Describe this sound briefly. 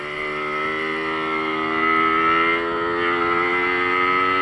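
Small two-stroke motorcycle engine, heard from the rider's seat.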